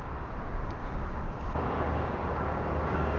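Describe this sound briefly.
Jet airliner noise: a distant rumble from an airliner on approach.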